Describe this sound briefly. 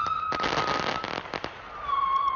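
200-gram fireworks fan cake firing.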